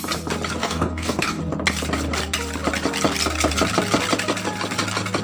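A wire balloon whisk beating batter in a plastic mixing bowl: rapid, continuous clicking and scraping of the wires against the bowl.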